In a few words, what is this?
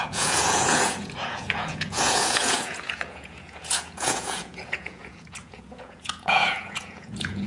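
slurping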